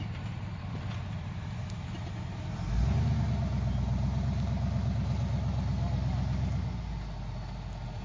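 Off-road rock crawler's engine running at idle, then revved up about three seconds in as the rig climbs. It holds there for about four seconds, then drops back to idle.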